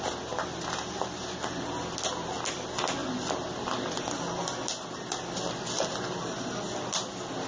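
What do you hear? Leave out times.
A paper sheet of craft doll eyes being handled: faint rustling of paper with scattered, irregular sharp clicks.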